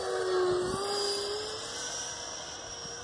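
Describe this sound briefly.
Electric ducted fan of an RC foam jet (E-flite Viper 70mm on 6S) whining in flight, its pitch stepping up and down with the throttle.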